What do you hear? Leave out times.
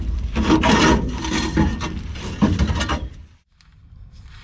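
Kobalt 24-volt cordless impact wrench working rusty exhaust and muffler bolts loose.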